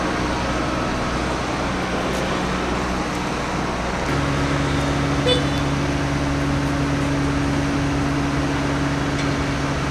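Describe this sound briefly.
Diesel engines of a Liebherr 924 crawler excavator and a tipper truck running steadily while the excavator loads the truck.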